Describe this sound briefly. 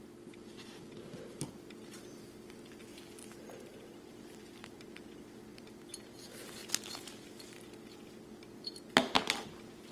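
Brass frame and small steel parts of a disassembled 1851 Colt Navy cap-and-ball revolver handled by gloved hands: scattered light metal clicks and taps.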